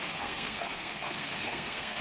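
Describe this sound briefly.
High-pressure washer spray hissing steadily, without a break.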